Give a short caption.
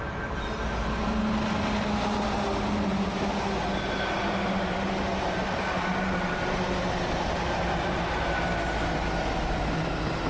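GWR Hitachi Intercity Express Train passing on its underfloor diesel engines, with engine note and wheel noise on the rails.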